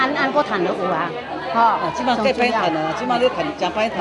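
Speech only: two women talking in conversation.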